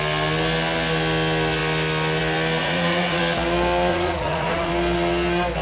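Two-stroke chainsaw running at high speed with a steady buzzing tone, its pitch wavering slightly as it cuts into the trunk of a large felled tree.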